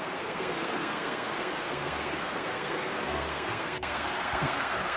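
Steady rushing of a mountain stream. It grows louder and brighter after a cut about four seconds in, close to the water at a stream crossing.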